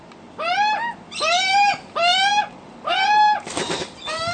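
Juvenile Australian magpies giving screaming begging calls for food, each rising then levelling off, repeated about once a second, with a short flurry of flapping wings near the end.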